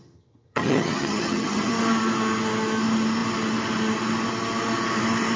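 Electric countertop blender running on a liquid cake batter of eggs, sugar, oil and water. It winds down and stops just after the start, then is switched on again about half a second in and runs with a steady hum.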